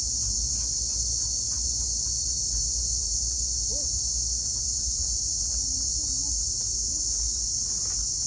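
Steady, high-pitched chorus of insects, without a break.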